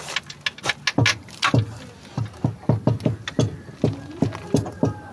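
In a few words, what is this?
knocking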